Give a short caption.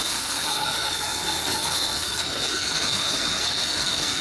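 Bandsaw cutting a thick hardwood board along a curved line: a steady, high-pitched hiss from the blade in the wood.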